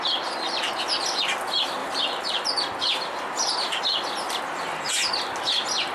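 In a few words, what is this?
songbird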